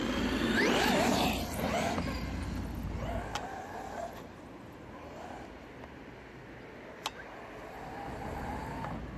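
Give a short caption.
Traxxas X-Maxx electric RC monster truck running, its brushless motor whining and its Pro-Line MX43 tyres on tarmac and grass, with several loud surges as it accelerates.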